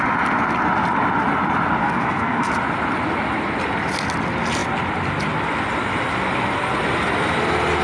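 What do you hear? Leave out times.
Road traffic: cars passing one after another, their tyre and engine noise swelling and fading several times, with a low engine hum at times.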